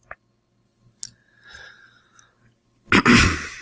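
A man clears his throat once, about three seconds in, a sharp start trailing off within a second. Before it, only a few faint clicks.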